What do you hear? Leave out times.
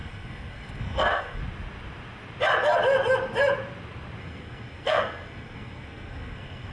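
A dog barking over and over in bursts.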